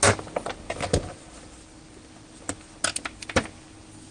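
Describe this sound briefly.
Scattered light clicks and taps of multimeter test probes against the components and circuit board of a transistor radio, coming singly and in small clusters with pauses between.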